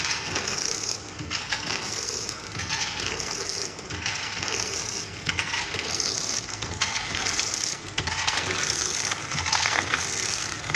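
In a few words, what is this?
packaging machine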